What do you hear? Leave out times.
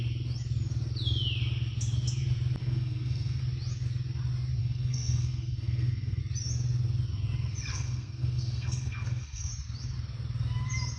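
Birds calling in the forest.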